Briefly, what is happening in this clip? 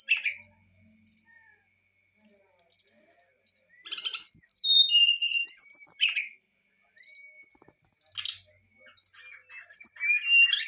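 Brown-chested jungle flycatcher singing short phrases of clear, varied whistled notes, with pauses between them.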